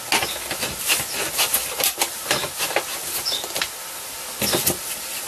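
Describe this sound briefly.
Irregular light metal clicks and taps from a hex screwdriver and pliers on a small bolt and nut being tightened on a metal bracket.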